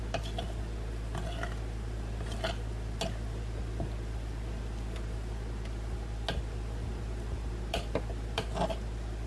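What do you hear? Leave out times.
A metal spoon stirring a thick batter in a glass jar.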